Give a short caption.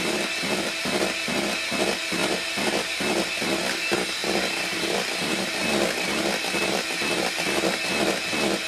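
Electric hand mixer running steadily at speed, its beaters whipping instant pudding mix with milk in a stainless steel bowl.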